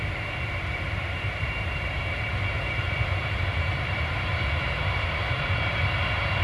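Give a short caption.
Antonov An-124-100M's four Progress D-18T turbofan engines whining as the freighter taxis and turns toward the listener, over a deep rumble. The whine is several tones together.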